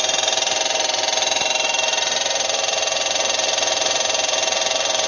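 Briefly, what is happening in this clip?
Milling machine spindle running a fly cutter through a finishing pass on a cast-iron exhaust manifold flange: a steady machine whine mixed with cutting noise.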